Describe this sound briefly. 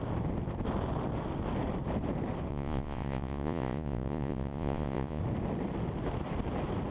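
Steady, loud wind rushing over the microphone of a skier's body-worn action camera during a fast downhill run, mixed with the skis sliding over groomed snow.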